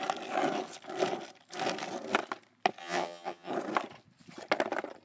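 Skateboard wheels rolling over rough asphalt, a gritty rumble that drops away briefly several times, with a few sharp clacks from the board.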